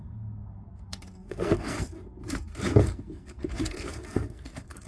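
Plastic packaging crinkling and tearing as it is handled, an irregular run of rustles and crackles starting about a second in.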